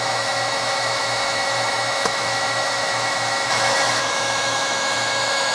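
Electric heat gun running steadily, blowing hot air to shrink heat-shrink tubing onto a crimped copper lug on 4-gauge battery cable: an even fan hiss with a whine of several steady tones. A small click about two seconds in.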